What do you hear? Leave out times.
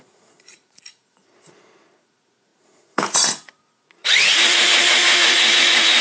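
Cordless drill boring an angled hole into a wooden block, the motor running with a steady whine in bursts.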